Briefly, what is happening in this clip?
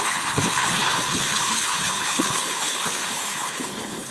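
Kubota M6040SU tractor's diesel engine running steadily under load while its rear-mounted Maschio rotary tiller churns wet soil.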